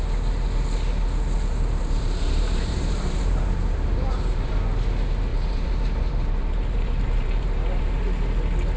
Zhongshan District, Taipei City - Construction site
Construction Sound, Traffic Sound, Binaural recordings, Zoom H4n+ Soundman OKM II